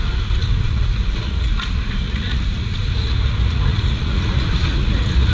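Chairlift terminal machinery running at the loading station: a steady low hum and rumble.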